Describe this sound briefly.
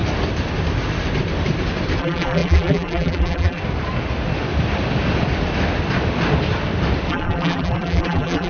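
Autorack freight cars rolling past: a steady rumble of steel wheels on rail, with clicks as the wheels cross rail joints.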